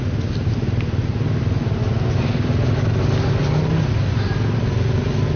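A motor vehicle's engine runs steadily and grows louder toward the middle, like a motorbike passing. Faint short high squeaks from a newborn monkey come in the second half, with a clearer cry starting at the very end.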